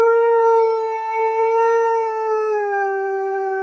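Siberian husky howling in one long, unbroken note whose pitch sags slightly about three seconds in.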